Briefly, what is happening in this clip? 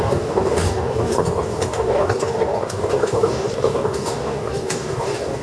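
Long metro-station escalator running.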